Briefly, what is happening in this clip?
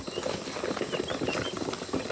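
Ducklings peeping faintly in short high notes amid a rapid, irregular pattering and tapping.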